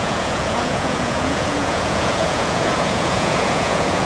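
Steady rush of breaking ocean surf.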